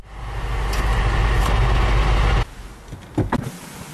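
Electric roof motor of a Land Rover Defender, a power sunroof or roof blind, running steadily for about two and a half seconds and stopping abruptly. Two sharp clicks follow about a second later.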